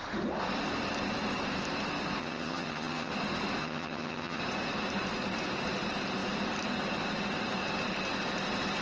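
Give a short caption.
Heavy truck-and-trailer combination driving slowly past, running steadily with a high whine over its rumble.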